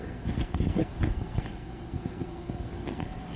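A cluster of small clicks and knocks about half a second in, handling noise on a home cassette recording, over the tape's steady low hum; a faint steady tone follows for a couple of seconds.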